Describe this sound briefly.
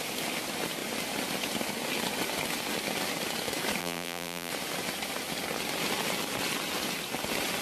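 Rain falling steadily on forest leaves and ground, an even hiss of many drops.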